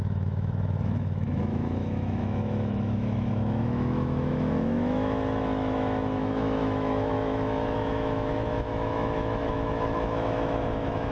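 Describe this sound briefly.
ATV engine running under throttle while riding.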